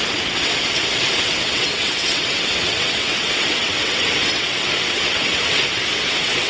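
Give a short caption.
Steady rush of flowing creek water, an even hiss with no rhythm.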